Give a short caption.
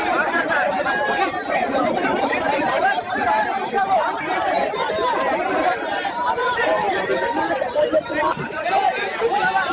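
Large crowd of people talking and calling out over one another, a loud, continuous babble of many voices.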